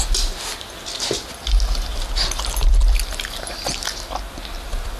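Small terrier licking and smacking its lips close to the microphone, with scattered wet clicks and low thuds about one and a half and two and a half seconds in.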